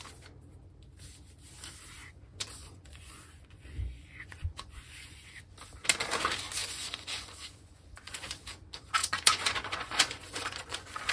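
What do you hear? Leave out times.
A large sheet of origami paper rustling and crinkling as hands fold, crease and unfold it. It comes in several bursts.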